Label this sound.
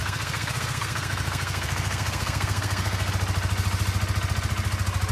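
motorcycle engine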